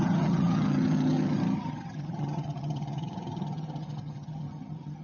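A small motorcycle engine carrying four riders pulls away close by, loud and pulsing, then fades sharply about two seconds in as the bike rides off and keeps on faintly in the distance.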